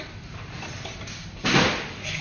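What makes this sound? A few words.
punch pliers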